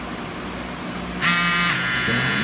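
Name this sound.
tattoo machine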